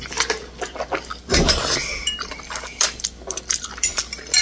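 Metal spoon and fork clinking and tapping against a bowl while eating noodle soup: scattered light clicks, with a duller, louder thump about one and a half seconds in. Chewing comes through between the clicks.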